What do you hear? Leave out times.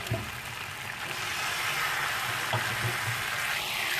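Beef chops sizzling in oil in an iron karahi while a spatula stirs them, with several short knocks of the spatula against the pan.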